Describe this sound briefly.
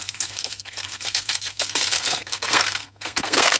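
Baking parchment crinkling and rustling as it is handled and peeled away from freshly baked cloud bread, in several long stretches with short pauses between them.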